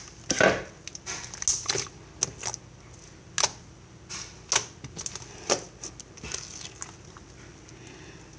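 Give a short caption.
Iceberg slime being poked, stretched and squeezed by hand.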